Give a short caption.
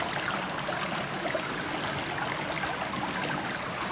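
Shallow stream flowing steadily over rocks.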